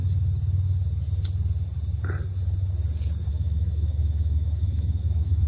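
A steady chorus of crickets and other insects trilling in a high, unbroken drone, over a low steady hum.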